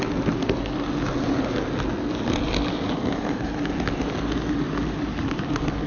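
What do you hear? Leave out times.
N-gauge model train running along its track, heard from a camera car riding on it: a steady electric motor hum with irregular clicks as the wheels cross rail joints and turnouts.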